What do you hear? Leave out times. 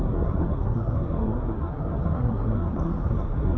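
Wind rushing over the microphone of a handlebar-mounted camera on a moving bicycle, with road traffic passing.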